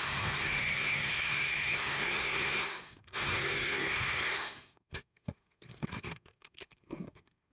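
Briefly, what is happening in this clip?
Ryobi handheld belt sander running against the rusty steel blade of a crosscut saw, grinding off the rust.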